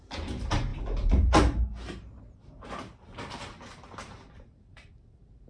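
Two spells of rustling and scraping with a dull low thud under the first, loudest about a second in, then fading to quiet.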